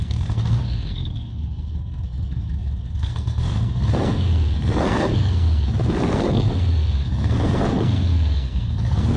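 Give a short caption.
Motorcycle's car-derived engine idling.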